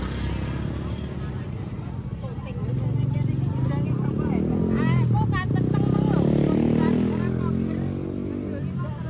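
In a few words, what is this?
motorcycle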